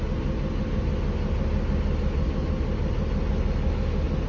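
Bus engine idling steadily at low idle with the fast idle switched off, a constant low rumble heard from the driver's seat.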